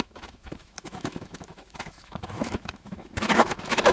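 Cardboard box being opened by hand: a run of small taps and scrapes, then louder rustling and crackling about three and a half seconds in as the flaps are pulled open.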